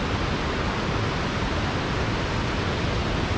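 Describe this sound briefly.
Steady rush of water from a waterfall and river rapids.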